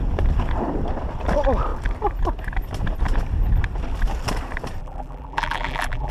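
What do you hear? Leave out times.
Mountain bike descending a loose dirt trail, heard from a helmet camera: a constant rumble of wind and tyres on dirt, with frequent rattling knocks from the bike over the rough ground. A few short vocal sounds from a rider.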